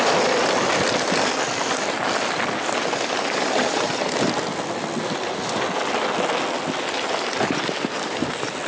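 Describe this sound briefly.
2013 Norco Truax hardtail mountain bike riding fast down a dry dirt and gravel trail: tyres rumbling and crunching over the loose surface, with frequent rattles and knocks from the bike over bumps.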